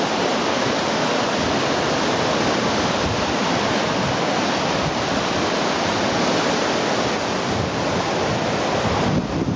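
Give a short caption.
Rushing water of a river in spring flood, a steady loud noise that holds without a break.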